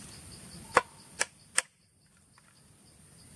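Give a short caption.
Steady chorus of insects chirping in a fast pulsing rhythm, with scattered sharp clicks and taps from a knife slicing watermelon and chunks dropping into a tray.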